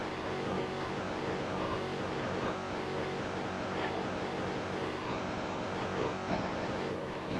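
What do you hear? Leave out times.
Strong wind buffeting the microphone aboard a moving ship, over a steady rush of water. The noise is loud and gusty throughout.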